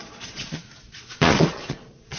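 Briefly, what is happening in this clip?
Split firewood logs being stacked by hand, knocking together in irregular wooden clunks, with rustling and handling noise between the knocks.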